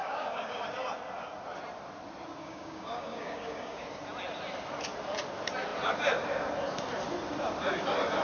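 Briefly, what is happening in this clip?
Futsal being played in a reverberant sports hall: players shouting and calling to each other, with the knocks of the ball being kicked and bouncing on the court.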